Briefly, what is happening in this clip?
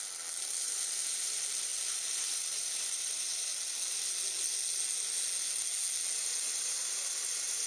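Robotic MAG welding arc running on 2.3 mm steel plate at about 150 A and 17 V.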